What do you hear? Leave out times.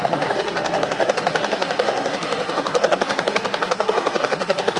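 A 1955 Hiller piston helicopter in a hover taxi: its rotor blades chop rapidly over the engine's drone. The sound grows steadily louder as it comes closer.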